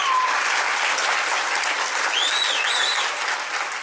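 Audience applauding at the end of a speech, with a few short high whistles over the clapping. The applause gradually dies down.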